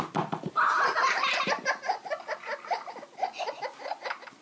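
A sharp thump, then a second knock just after it, followed by boys laughing hard in rapid bursts.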